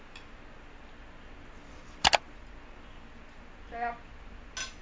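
A metal spoon clinking against a ceramic plate during a meal: a quick double clink about two seconds in and two more sharp clinks near the end.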